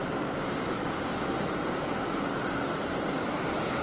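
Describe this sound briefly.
Steady rushing of harbour water and wind close to the water.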